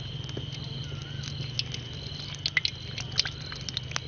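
Samosas frying gently in moderately hot oil in a karahi over a wood fire: scattered sharp crackles and pops. A steady high cricket trill and a low hum run underneath.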